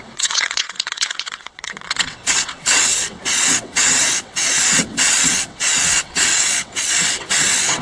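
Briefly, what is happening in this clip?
A few sharp metal clicks as bolts and washers are handled.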